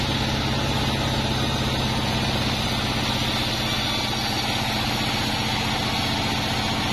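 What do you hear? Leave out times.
A 36-inch sawmill band saw running steadily while wadang wood is fed through its blade, cutting along the length of a bark-edged plank. The machine's drone stays even, with no pauses or changes.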